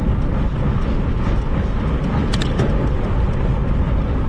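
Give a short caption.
Wind buffeting a moving camera's microphone: a steady low rumble, broken by a few brief clicks or rattles.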